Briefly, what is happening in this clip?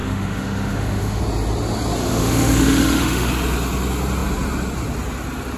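Diesel bus engine and tyre noise from road traffic.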